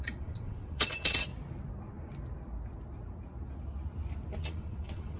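Adjustable spanner clinking against the steel seal-pressing tool bolted to a Unimog front hub: a quick cluster of sharp metallic clinks about half a second in, then a few faint ticks, over a steady low hum.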